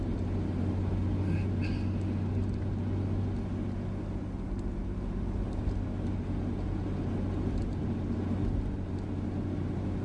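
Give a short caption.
Nissan Patrol Y60 driving at a steady speed, its engine droning evenly with road noise, heard from inside the cabin.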